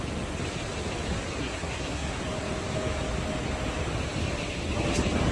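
Steady wind noise rumbling on the microphone outdoors, with no clear events in it.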